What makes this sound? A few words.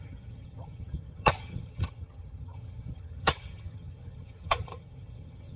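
knock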